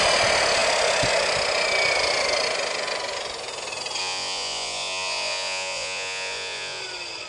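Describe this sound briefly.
Stayer SC261W combination table and miter saw's electric motor running at full speed.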